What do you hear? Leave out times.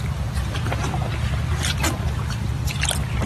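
Shallow seawater trickling and sloshing around rocks on a reef flat, with scattered small clicks and splashes over a steady low rumble.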